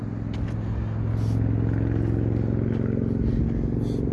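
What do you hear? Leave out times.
Distant road traffic, a steady engine drone that swells and fades as vehicles pass, with footsteps on a dirt trail.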